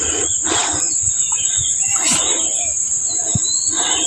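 Steady, high-pitched drone of insects, with faint bird chirps and a few brief soft rustling noises.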